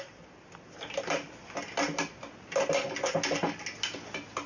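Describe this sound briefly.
Irregular metallic clinks, taps and knocks of drill press parts being handled and fitted together: the table bracket worked onto the steel column and its crank handle turned.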